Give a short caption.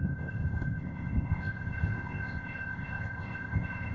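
VIA Rail passenger train led by a GE P42DC diesel locomotive running into the station. The locomotive and cars rumble loudly, with a steady high-pitched squeal of several tones held over it throughout.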